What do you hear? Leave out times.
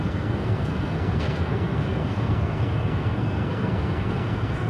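Melbourne Metro suburban electric train heard from inside the carriage, pulling away from a station.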